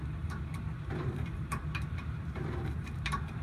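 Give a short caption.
Adjustable wrench clicking and clinking on the cage-bolt nut of an air brake spring chamber as it is turned in short strokes, caging the spring brake, over the steady low rumble of an idling truck engine.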